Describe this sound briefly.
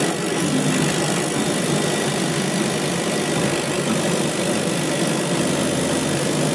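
K40 CO2 laser cutter running with its lid open while it cuts a foam sheet: a steady machine hum from its air-assist pump and cooling-water pump as the cutting head moves over the sheet.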